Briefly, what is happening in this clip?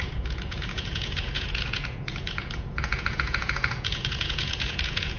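Typing on a Shelby 80 tenkeyless mechanical keyboard with an aluminium plate, plate foam, Yokeebs x Noir Horizon switches and GMK Light Honor keycaps.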